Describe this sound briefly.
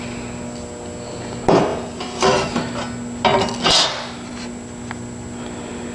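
A thin steel transmission valve body separator plate being handled on a paper-covered bench.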